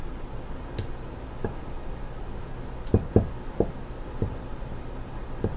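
Silicone spatula spreading and smoothing a layer of mascarpone cream in a dish, giving a series of soft taps and squishes over a low steady hum.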